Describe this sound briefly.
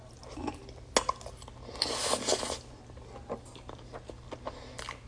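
Close-up chewing and crunching of loaded fries eaten off a fork, with scattered small clicks and crunches.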